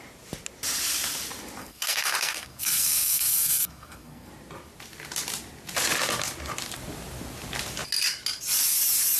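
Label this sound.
craft materials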